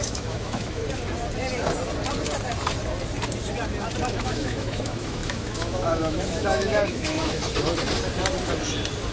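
Several people talking over one another, with a steady low hum underneath.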